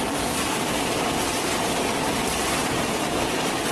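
Heavy rain pouring down and a stream of overflow water gushing and splashing onto the tiled rooftop floor, a steady rushing noise.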